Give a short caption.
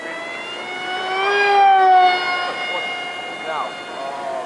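Electric RC plane in flight: a 2400kv brushless outrunner motor spinning a 6x4 pusher propeller, heard as a steady, faint high-pitched whine.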